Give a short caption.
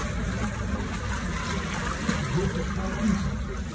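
Cold water sloshing and splashing in a plunge pool as a swimmer wades down into it and starts swimming, a steady wash of water sound with no sharp splashes.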